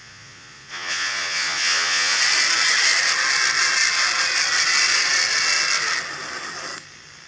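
A loud, fast mechanical rattling clatter with a high hiss over faint static, starting about half a second in, easing a little near the end and cutting off suddenly about six and a half seconds in.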